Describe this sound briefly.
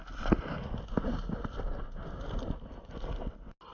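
Hand-cranked ice auger boring through sea ice, its blades grinding and scraping steadily.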